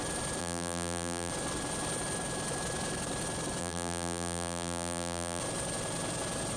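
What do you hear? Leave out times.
Bell 412 helicopter in flight, heard from inside the cockpit.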